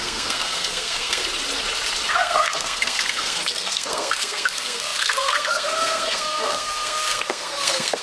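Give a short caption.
Domestic fowl calling several times, short arching calls, over the wet squelching, drips and light knocks of lemons being squeezed by hand over a metal basin.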